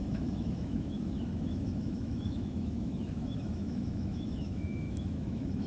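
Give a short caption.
Steady low rumble of a distant jet airliner on its landing roll, with small birds chirping and trilling faintly on top.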